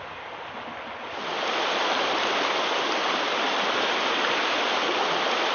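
Creek water running, a steady rushing hiss that grows louder about one and a half seconds in.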